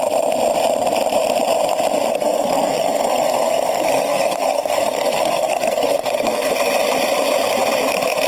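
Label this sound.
flowing water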